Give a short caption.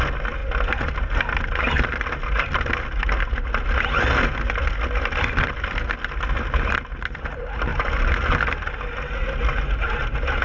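Traxxas Stampede RC truck driving over a gritty road, heard on board: a steady low rumble and crunch of the tyres on loose gravel, with the motor's whine rising and falling as the throttle changes.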